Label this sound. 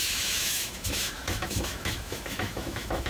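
poster rubbing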